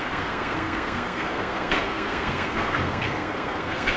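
Marker writing on a whiteboard: a run of faint scratchy strokes over steady room noise, with one sharper stroke about two seconds in.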